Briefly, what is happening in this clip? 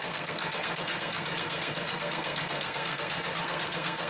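Heavy-duty cylinder-arm leather sewing machine with a #24 needle and 207 thread, stitching through thick layered leather at a fast, steady pace without a break: a rapid, even run of needle strokes over a steady hum.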